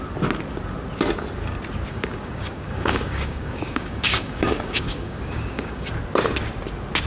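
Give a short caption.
Tennis ball being hit back and forth in a rally on a hard court.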